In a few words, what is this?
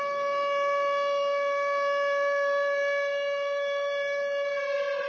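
siren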